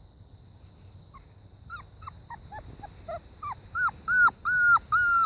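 Puppy whimpering: a run of short, high whines that start about two seconds in and grow louder and more regular, about two a second, each one falling off at the end.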